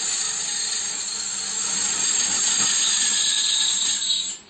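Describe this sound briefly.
Double-head ultrasonic plastic welding machine running on plastic thatch strips.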